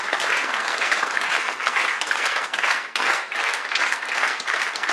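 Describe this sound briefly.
Audience applauding.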